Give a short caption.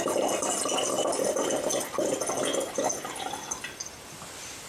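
Rainwater poured from a bottle through a plastic funnel into a glass jar, splashing and gurgling steadily as the jar fills.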